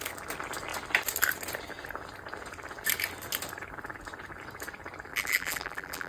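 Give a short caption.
Thin egg curry simmering in a pot with a faint, steady bubbling, over which come short sharp clicks and crackles as eggs are cracked and their shells pulled apart above the pot.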